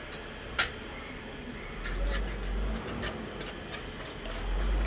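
Kitchen clatter: a utensil clicking and scraping against a hammered aluminium pot as noodles are tossed and mixed, with one sharp clink about a second in. Two low rumbles come in partway through.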